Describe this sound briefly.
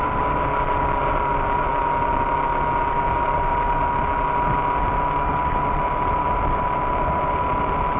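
Inline-four 600 cc sport motorcycle engine running at highway speed, heard from the rider's seat under heavy wind noise.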